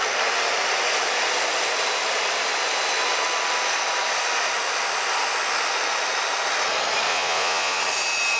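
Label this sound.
circular saw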